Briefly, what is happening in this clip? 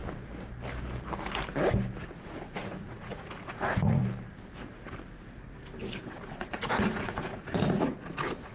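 Rubber-gloved hands squeezing wet, soapy sponges in a plastic basin, giving crackly, squishy bursts of foam and water with pauses between.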